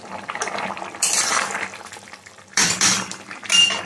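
A metal spatula stirring a thin potato curry in a metal kadai, with a wet scrape through the sauce. About three seconds in come three sharp knocks of the spatula on the pan; the last one rings briefly.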